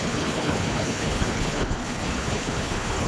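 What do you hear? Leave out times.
Small waterfall pouring into a rocky stream pool: a steady, loud rush of falling water.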